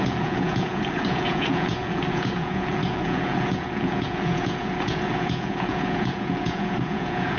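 Vitamix blender motor running on its third speed, a steady whine, with irregular knocks several times a second as a thick frozen-fruit smoothie churns in the jar.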